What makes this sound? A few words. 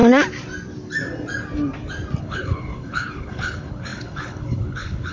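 animal call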